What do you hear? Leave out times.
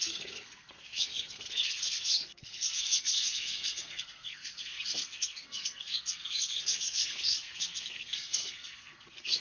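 A flock of budgerigars chattering: a dense, continuous high twittering and chirping with a few brief lulls.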